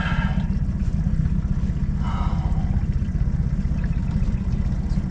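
Boat's outboard motor idling with a steady low rumble.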